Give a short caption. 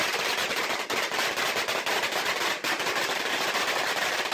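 A long belt of firecrackers going off in a dense, unbroken rattle of rapid bangs at an even loudness.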